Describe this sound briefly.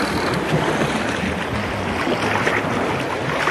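Surf washing against shore rocks, with wind on the microphone.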